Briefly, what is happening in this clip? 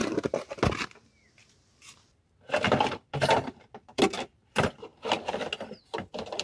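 Irregular clattering and knocks of kitchenware being handled: an aluminium cooking pot, plastic containers and bowls bumping together, in a dozen or so short bursts with pauses between.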